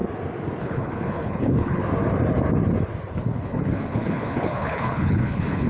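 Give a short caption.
Wind buffeting the microphone in gusts.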